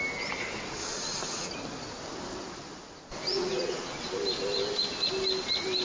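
Wild birds calling: high chirps, with a quick run of about eight even notes in the second half over lower repeated notes. A high insect buzz is heard in the first part, before a short fade about three seconds in.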